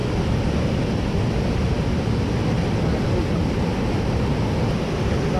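Steady rush of a small waterfall pouring into a rock pool, with a low rumble of wind on the microphone.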